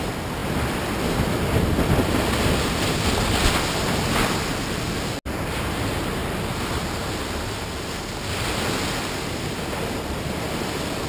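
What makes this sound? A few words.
ocean surf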